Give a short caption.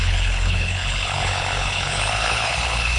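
Electric variable-speed polisher with a wool pad buffing compound into boat gelcoat: a steady motor whine over a low rumble.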